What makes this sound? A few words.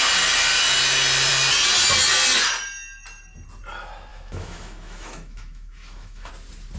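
circular saw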